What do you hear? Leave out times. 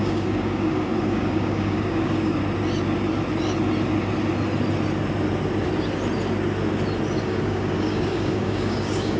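A vehicle engine idling steadily, a low hum made of several constant tones.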